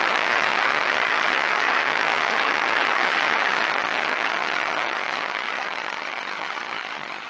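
Audience applauding, steady at first and then slowly dying away over the last few seconds.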